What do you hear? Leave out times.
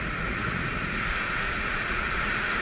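BMW F650GS motorcycle running steadily along a gravel road, mixed with wind rushing over the camera microphone.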